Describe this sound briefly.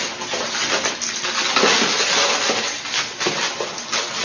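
Cordless stick vacuum running over carpet and sucking up small hard crunchy debris, the bits rattling and crackling through the cleaner head and tube over the steady motor hum.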